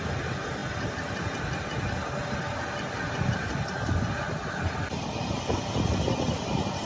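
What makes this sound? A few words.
lathe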